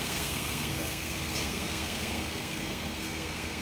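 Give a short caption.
Street traffic.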